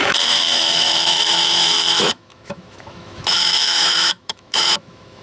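Ozito cordless impact driver driving long screws into log bench legs. It runs in three goes: about two seconds, a pause, about a second more, then a short burst near the end.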